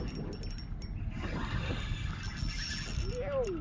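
Spinning fishing reel working as a hooked fish is played, giving a run of irregular mechanical clicks.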